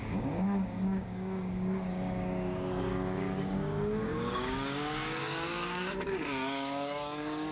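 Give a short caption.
Cars racing from a roll at full throttle. A steady engine drone at cruise.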